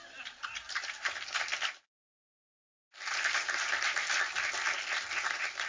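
Audience applause, broken off abruptly by about a second of dead silence at an edit, then applause again from about three seconds in.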